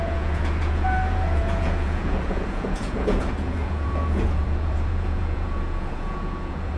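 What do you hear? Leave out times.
Osaka Monorail train standing at a station, its equipment giving a steady low hum.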